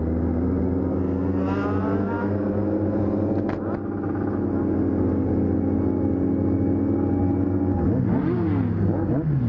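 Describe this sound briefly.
Motorcycle engine running on the road, its pitch rising and falling as the throttle is opened and eased.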